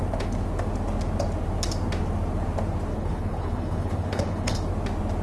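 Typing on a computer keyboard: irregular runs of key clicks, over a low steady hum.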